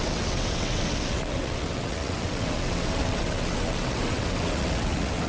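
Muddy floodwater rushing fast in a flooded river, a loud, steady wash of water noise.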